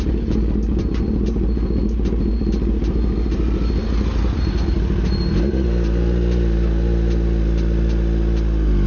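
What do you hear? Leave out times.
Kawasaki ZX-10R inline-four engine running steadily under way.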